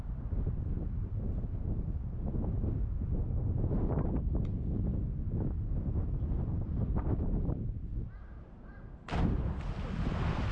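Wind buffeting the microphone: a loud, uneven low rumble. About nine seconds in, a louder hissing rush lasts about two seconds.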